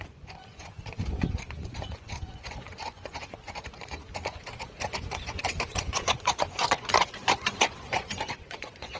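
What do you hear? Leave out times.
Horse's hooves clip-clopping on a dirt road as it pulls a carriage.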